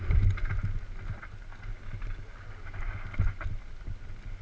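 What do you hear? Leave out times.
Downhill mountain bike descending a rocky dirt trail at speed: wind rumbling on the camera microphone, with tyres rolling over dirt and stones and frequent knocks and rattles from the bike over rough ground.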